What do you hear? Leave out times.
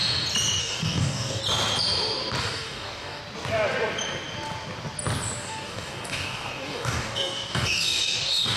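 A basketball bouncing as it is dribbled on a hardwood gym floor, with sneakers squeaking in short high-pitched chirps as players run and cut.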